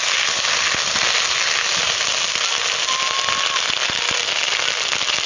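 Ginger paste frying in hot oil in a kadai, sizzling and crackling steadily, with a few light knocks.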